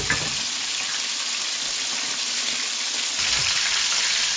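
Thick chunks of crappie sizzling in a pan of hot frying grease, a steady hiss that grows a little louder about three and a half seconds in.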